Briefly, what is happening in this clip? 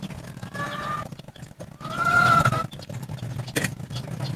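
Chickens calling in the background.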